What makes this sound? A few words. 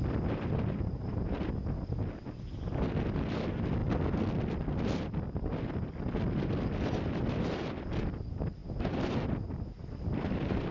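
wind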